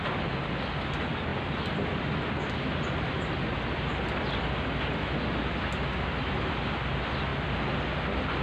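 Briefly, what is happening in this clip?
Steady rain falling on a dirt road with puddles and on the surrounding vegetation: an even hiss with scattered drop ticks.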